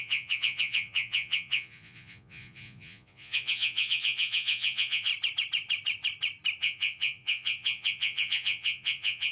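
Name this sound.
bulbul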